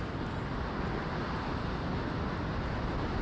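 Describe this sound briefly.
Steady rushing wind and water noise on the open water, heaviest in the low end, with no engine tone.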